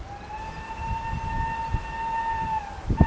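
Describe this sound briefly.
Whistle of Southern Railway U Class steam locomotive 31806.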